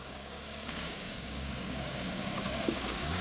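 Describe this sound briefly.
A Lada Niva's engine revving under load as the car drives through a shallow river ford and up the bank, with water splashing.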